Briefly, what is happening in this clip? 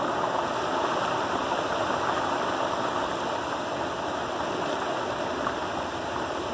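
Water rushing steadily through a breach in a beaver dam of sticks and mud, pouring over in a small waterfall and churning in the creek below.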